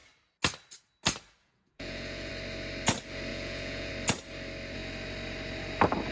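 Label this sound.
nail gun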